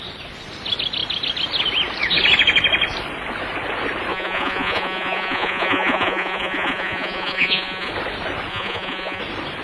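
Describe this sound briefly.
Small songbirds chirping.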